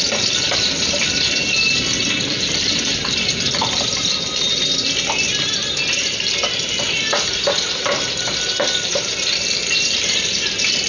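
Sliced onions sizzling steadily in hot oil in an aluminium pot, with a few light clicks of stirring against the pan about halfway through.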